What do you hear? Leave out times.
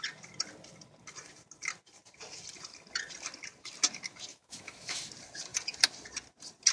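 Scattered light clicks, taps and scrapes of a spark plug socket on an extension and ratchet being worked in an engine's spark plug well.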